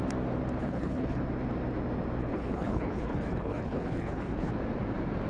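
Yamaha Cygnus X 125 scooter's single-cylinder four-stroke engine, fitted with a 59 mm big-bore cylinder, running at about 70–80 km/h under steady wind and road rush, heard through a microphone stuffed inside a full-face helmet that keeps little of the wind out.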